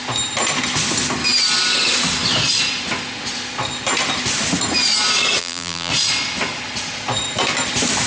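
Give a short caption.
Automatic hinge-making machine cycling: pneumatic cylinders hiss as they exhaust air.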